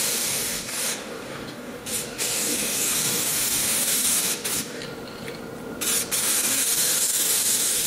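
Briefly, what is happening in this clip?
Aerosol spray-paint can hissing as the nozzle is held down to coat a steel frame, in long passes with a few short breaks where the nozzle is let go.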